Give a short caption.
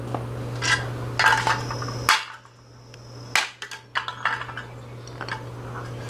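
Hard plastic pieces clicking, clinking and clattering on a concrete sidewalk as they are handled and dropped.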